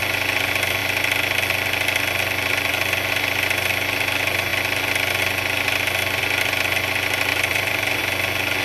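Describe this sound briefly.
A big mixer running steadily: a continuous, even machine drone that does not change.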